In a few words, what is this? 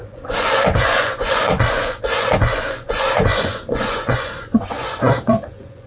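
air pump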